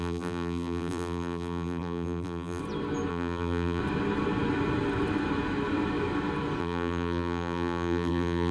Hornické muzeum Vinařice, Czechia - Parní těžní stroj Ringhofer z roku 1905
Dvoučinný parní stroj firmy Ringhoffer Praha - Smíchov zakoupila na Světové výstavě v Paříži v roce 1905 Pražská železářská společnost. Na šachtě Mayrau ve Vinařicích u Kladna byl instalován a v provozu až do roku 1994. Je poháněn elektromotorem. Zvuk byl nahrán u venkovní zdi u železné roury, která odváděla stlačený vzduch z pístů. Do dýchání stroje zní letadlo a ptačí zpěv.